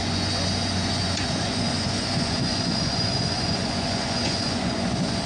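Heavy-duty wreckers' diesel engines running steadily under load, with a steady high whine, as they lift an overturned cement mixer truck. A single sharp click about a second in.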